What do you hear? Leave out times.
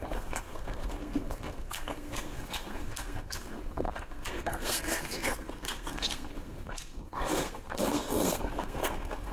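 Close-miked eating of spicy fatty beef, enoki mushrooms and noodles: steady wet chewing and mouth clicks.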